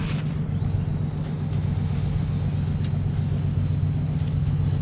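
A steady low mechanical hum, with a couple of faint clicks.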